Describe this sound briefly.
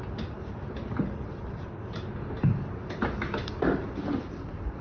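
A few light knocks and scuffs from handling sneakers and shifting feet on a tiled floor.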